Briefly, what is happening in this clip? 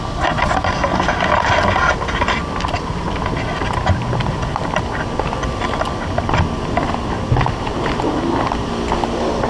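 Footsteps on pavement with scattered light clicks.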